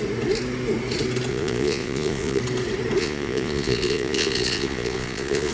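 Creality Ender 3 V2 3D printer's stepper motors whining while it prints, the pitch sliding up and down quickly as the print head moves back and forth.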